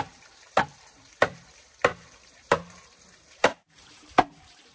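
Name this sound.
machete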